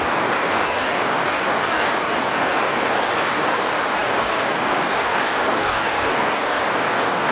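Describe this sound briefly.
Mountain creek running steadily, an even rush of flowing water.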